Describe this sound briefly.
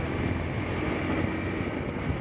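Motorcycle engine running steadily at road speed, with wind rushing over the microphone.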